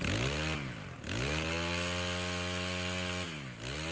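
Makita four-stroke brush cutter engine running at high revs. Its speed rises, drops sharply about a second in, picks back up and holds, then dips briefly again near the end before recovering.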